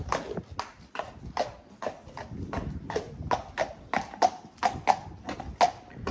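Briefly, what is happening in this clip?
Hooves of a lightweight cob walking on a hard yard.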